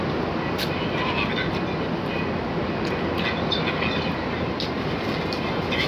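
Steady hiss of heavy rain, with short wet clicks and smacks from a man gnawing and sucking meat off a roast duck bone.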